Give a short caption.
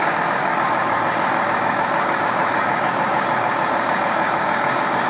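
Diesel engine of a Mercedes-Benz crane truck running steadily, powering its hydraulic loader crane as it hoists a potted olive tree.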